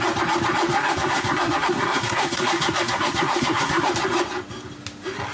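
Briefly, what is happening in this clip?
Metal spoon scraping rapidly and repeatedly against a fine-mesh metal sieve, pressing blended juice pulp through the strainer.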